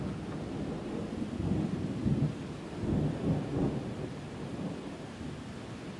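Thunder rolling over a heavy downpour. The rumble is loudest at the start, swells again a couple of times in the middle, then eases off, while the rain hisses steadily underneath.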